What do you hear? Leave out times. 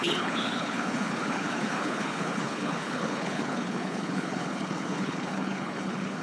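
Street traffic of motor scooters and cars passing, engines running steadily.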